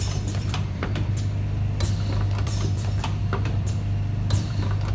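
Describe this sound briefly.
Automatic right-angle pin header assembly machine running: a steady low hum from its vibratory bowl feeder under a fast, uneven run of sharp metallic clicks from the feeding and insertion tooling.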